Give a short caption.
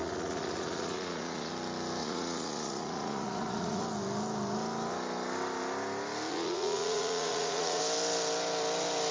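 Supercharged pulling-truck engine straining under load as it drags a weight-transfer sled.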